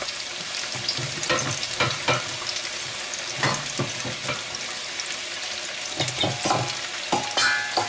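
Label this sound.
frying oil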